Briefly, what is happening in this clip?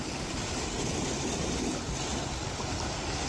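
Steady wash of small sea waves against shoreline rocks, with wind on the microphone.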